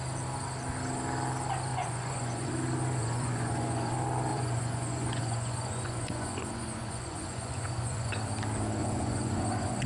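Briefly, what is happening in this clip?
Cessna 172's piston engine droning faintly at low power through approach, touchdown and rollout.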